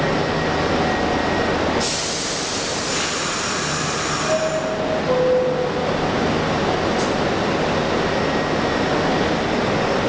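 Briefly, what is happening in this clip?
R62A subway train at the platform: a burst of air hiss.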